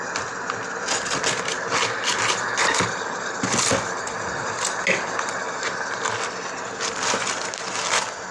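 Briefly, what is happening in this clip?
Aluminium foil wrapping crinkling and crackling as it is handled and pulled open: irregular crackles throughout, with a few sharper, louder clicks.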